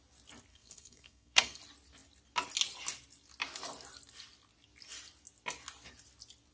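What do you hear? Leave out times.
Wooden spoon stirring watery chicken curry gravy in an aluminium pressure-cooker pan: irregular wet squelches and sloshes with scrapes against the pot.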